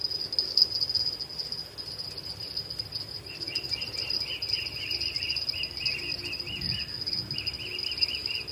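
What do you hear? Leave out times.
Crickets calling at dusk.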